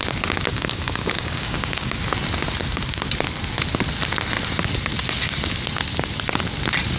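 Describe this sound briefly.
Wood campfire crackling: many sharp, irregular pops and snaps from the burning logs over a steady hiss.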